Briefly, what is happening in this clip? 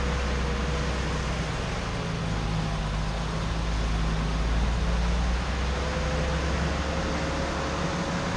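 Jeep CJ5 running steadily at low speed, a heavy low rumble with a faint whine that drifts slightly up and down in pitch.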